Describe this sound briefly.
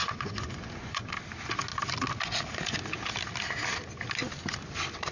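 Plastic and metal clicks and taps from handling a Mamiya RB67 120 film insert while a film spool is fitted into it, a dozen or so sharp clicks at irregular intervals over a faint rustle.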